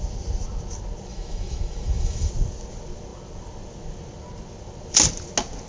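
A slingshot shot with white food-grade latex flat bands firing a 3/8-inch steel ball into a cardboard box catch: one sharp crack near the end, followed by a fainter click. The shot clocks about 163 feet per second.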